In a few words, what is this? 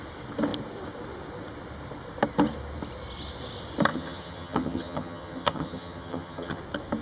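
flying insect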